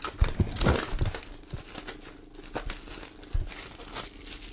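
Plastic shrink-wrap film crinkling and rustling as it is peeled off a CD jewel case, densest in the first second and a half and then sparser. There is a soft low knock about three and a half seconds in.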